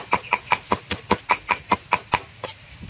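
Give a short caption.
A cleaver chopping raw meat on a wooden chopping block, mincing it.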